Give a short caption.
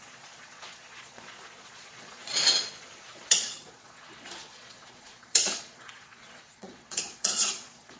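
Chicken simmering faintly in its juices in a wok.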